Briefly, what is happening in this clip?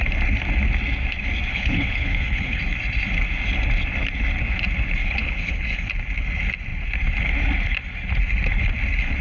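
Dog sled runners hissing steadily over packed snow as the team pulls the sled, under a low rumble, with scattered small ticks and crunches.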